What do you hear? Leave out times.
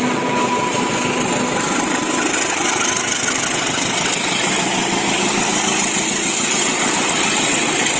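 Level-crossing warning alarm sounding an alternating two-tone pattern.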